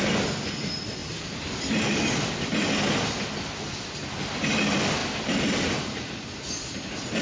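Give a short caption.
Wheels of passing autorack freight cars rolling on the rails.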